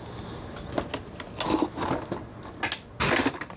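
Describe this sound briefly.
Light clicks and rustles of hands threading a Janome-built household sewing machine: thread drawn through the guides and small metal parts clinking around the needle.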